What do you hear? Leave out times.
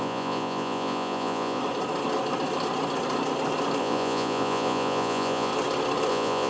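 Electric motor spinning up the electrospinner's metal collector drum, running with a steady hum and whine that grows steadily louder as the drum is brought up to speed.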